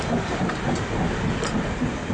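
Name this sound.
steam locomotive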